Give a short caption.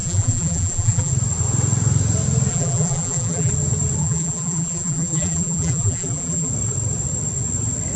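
Insects droning in one steady high-pitched tone over a steady low rumble.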